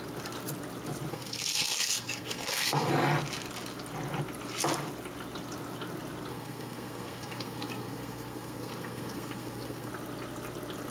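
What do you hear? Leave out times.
Water splashing and dripping at the surface of a freshwater aquarium during hand-feeding of tinfoil barbs. There are three clusters of sharp splashes.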